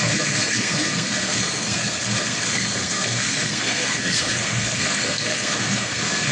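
A flattened round of flour-and-date dough deep-frying in oil in a wok: steady sizzling and bubbling, with scattered crackles and one sharper pop about five and a half seconds in.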